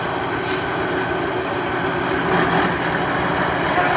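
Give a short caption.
Tatra 815 8x8 trial truck's diesel engine running under load as it crawls over mud mounds.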